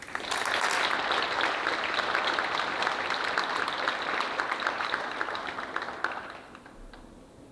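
Audience applauding at the end of a speech. The clapping starts about half a second in, holds steady, then dies away about a second before the end.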